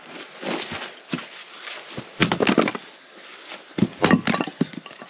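Axe splitting firewood on a chopping block: two sharp chops about two seconds apart, each followed by a short clatter of split wood. Light rustling comes before the first chop as the wood is set up.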